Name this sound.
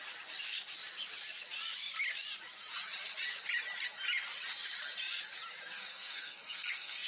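insects and birds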